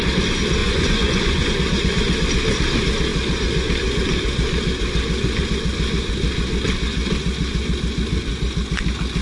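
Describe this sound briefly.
Motor jigger's engine running at low speed as the rail trolley rolls slowly along the track.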